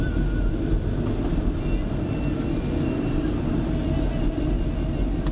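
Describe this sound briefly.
Steady engine and road rumble of a car driving on wet asphalt, heard from inside the cabin through a dashcam's built-in microphone. A thin, steady high-pitched tone runs through it.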